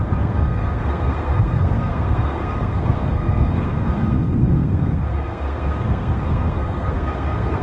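Diesel-electric locomotives running steadily: a B&O unit with Chessie System units coupled behind, a continuous low engine rumble that swells slightly about halfway through.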